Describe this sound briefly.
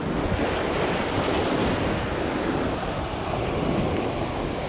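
Rough sea surf breaking and washing over rocks, with strong wind buffeting the microphone.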